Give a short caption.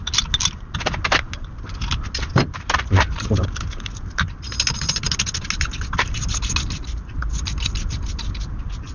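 Metal hand tools and strut parts clicking and clinking while a coilover strut is worked on, with two runs of rapid, even clicking and a few louder single clicks between them.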